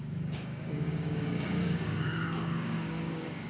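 Domestic cat growling low and steadily in a drawn-out, pulsing rumble: a territorial threat growl at a rival cat.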